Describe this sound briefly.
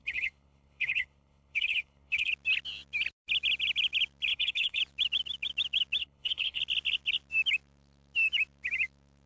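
A songbird chirping and trilling in quick, high, repeated phrases with short pauses between them, over a faint steady low hum.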